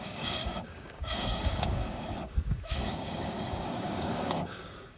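A person blowing hard through a blowpipe into a wood cooking fire, four long blows with short pauses for breath, to liven a fire that is slow to burn.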